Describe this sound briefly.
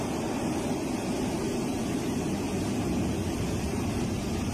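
Loud, steady roar of water jetting from a dam's fixed-cone outlet valves and crashing into the water and spray below.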